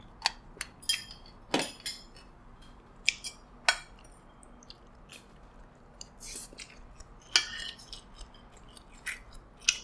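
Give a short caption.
Close-miked eating of fried rice: chewing and mouth sounds, with a metal spoon and fork clicking and scraping on ceramic plates in many short, scattered clinks.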